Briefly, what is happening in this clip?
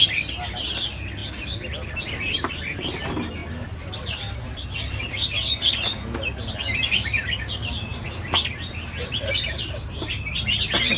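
A chorus of many caged red-whiskered bulbuls singing and calling at once, a dense, unbroken stream of overlapping bright chirps and warbles, over a low steady rumble.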